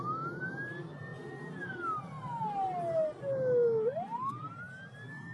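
Police car siren in a slow wail: rising over about two seconds, falling for over two more, then rising again near the end. Beneath it runs the steady engine and road noise of a car driving on a highway, heard from inside the car.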